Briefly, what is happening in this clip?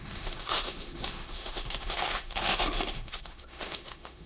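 Wrapper of a trading-card pack crinkling and tearing as it is peeled open by hand and pulled off the cards.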